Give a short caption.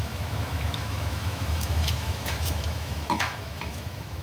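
Screwdriver working a small screw out of a VW Beetle carburetor's top cover: scattered light metal clicks and taps over a steady low hum.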